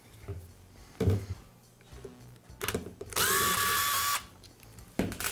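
Cordless driver backing a screw out of the front gear case of a Milwaukee impact wrench; its motor runs steadily for about a second, midway through. A few short knocks of the tools being handled come before and after.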